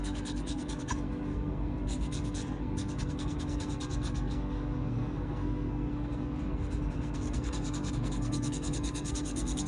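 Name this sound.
marker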